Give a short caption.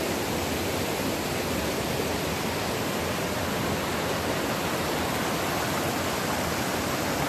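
Steady rush of creek water tumbling over rocks and small cascades, an even hiss with no breaks.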